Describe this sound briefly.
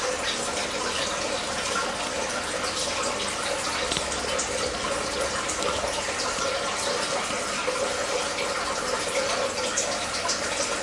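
Steady trickling, running water with a constant hum underneath.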